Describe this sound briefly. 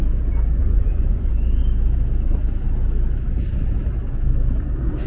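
Steady low rumble of passing vehicles, with no pauses.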